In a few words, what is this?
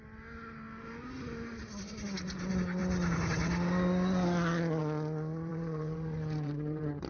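rally car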